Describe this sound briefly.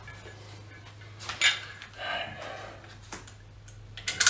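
Metal gym equipment on a cable machine clinking and clanking as it is handled.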